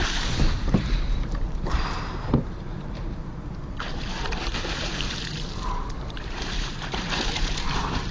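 A hooked juvenile tarpon splashing at the water's surface during the fight, in bouts of splashing noise, over a steady low rumble.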